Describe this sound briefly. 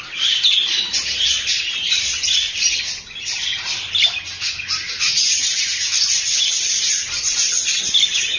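Hagoromo budgerigars, a Japanese frizzle-feathered budgie variety, chattering and warbling almost without a break, with only short pauses.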